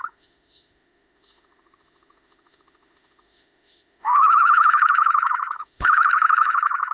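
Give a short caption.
Ostrich calling over and over.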